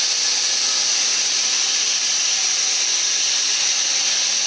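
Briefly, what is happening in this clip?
Plate sawing machine running: a loud, steady high-pitched hiss that never changes.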